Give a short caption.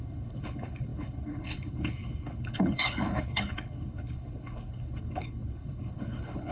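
Close-up eating sounds of lobster and salmon: chewing and small mouth sounds, with forks clicking and scraping on a plate.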